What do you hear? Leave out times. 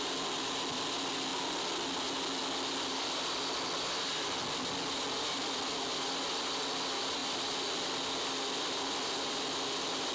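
Harsh noise wall: a loud, dense, unchanging wall of distorted static filling the whole range, with no rhythm and no change in pitch.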